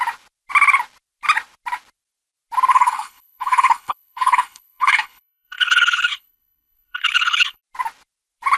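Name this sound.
animal call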